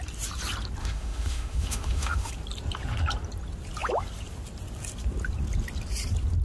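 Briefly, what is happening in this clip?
Shallow stream water trickling, with many scattered drips and small splashes as a mesh fish trap is handled in the water.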